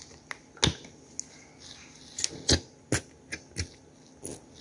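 Sauce being squeezed out onto a whole wheat flatbread: a scattered run of faint, short, sharp clicks and spurts, about ten in all.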